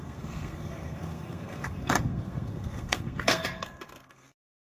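Skateboard knocking on concrete as the board tips and slaps down: a few sharp clacks, the last one with a short metallic ring. The sound then cuts off suddenly to dead silence.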